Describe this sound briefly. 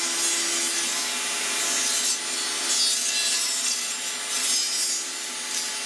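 A table-mounted router running at steady speed as the bit cuts a profile along the edges of door rails and stiles, a constant motor whine under a rough wood-cutting noise.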